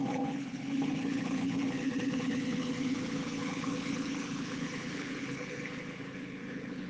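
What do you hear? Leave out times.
Porsche 996 Carrera 4S flat-six with sport exhaust running just after starting.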